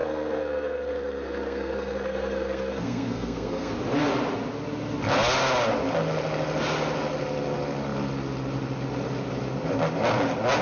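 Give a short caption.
A string of sports-car engines starting and revving through the exhausts.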